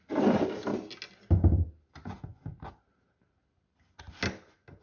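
A long aluminium ruler with a handle being shifted and set down on a canvas board: a rubbing slide, then a dull thud about one and a half seconds in. A few light clicks follow, and a short scrape near the end.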